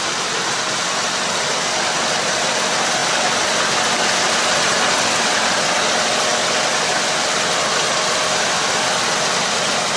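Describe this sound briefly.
Tractor engine running as it pulls a Kobashi drive harrow puddling a flooded rice paddy, growing louder as it approaches.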